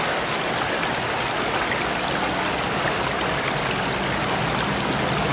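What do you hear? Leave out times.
Pyrenean mountain river (gave) flowing steadily over a stony bed, a continuous rushing of water.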